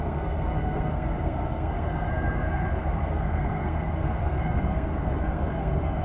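Three EMD SD70M diesel-electric locomotives running steadily as they approach at the head of a freight train: a low, even engine rumble with a faint thin high tone from about two seconds in.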